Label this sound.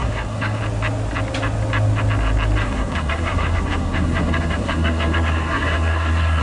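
turntable motor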